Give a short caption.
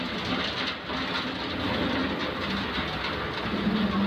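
Concrete batching plant running.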